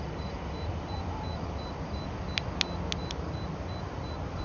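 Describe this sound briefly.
Outdoor night ambience: a steady low rumble with a faint high-pitched pulsing chirp.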